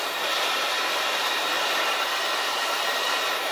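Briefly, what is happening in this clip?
Handheld gas torch burning with a steady hiss, its flame heating a steel bracket to heat-straighten a warp out of it.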